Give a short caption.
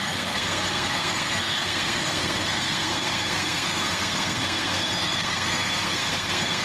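Aircraft turbine engine running at a steady idle.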